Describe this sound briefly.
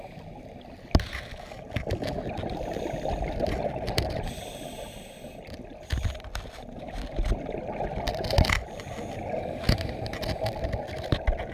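Scuba breathing heard underwater through a GoPro housing: a steady muffled rush of regulator bubbles.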